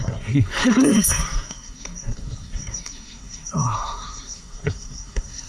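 An insect chirping in a steady rhythm of short, high pulses, about three a second, with a single sharp click near the end.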